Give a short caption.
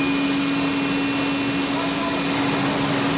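Small maize flour milling line running: electric motors, roller mill and a centrifugal blower making a loud, steady machine drone with one constant hum.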